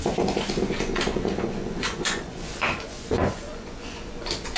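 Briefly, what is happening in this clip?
Sharp plastic clicks and handling rustle of a plug-in air freshener being fitted with its scented refill and pushed into a wall socket.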